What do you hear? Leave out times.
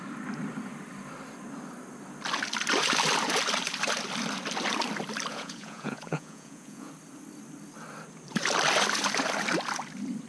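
Shallow river water splashing and sloshing as a hooked catfish is handled by hand at the bank.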